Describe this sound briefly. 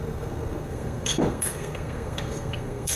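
A metal spoon clinking against a small ceramic bowl as garlic cloves and ginger are spooned into a food processor bowl.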